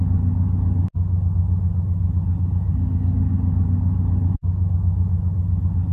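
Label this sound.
rumble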